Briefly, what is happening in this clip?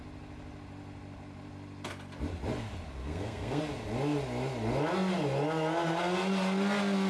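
Honda CBR600RR inline-four with a Hindle aftermarket exhaust idling.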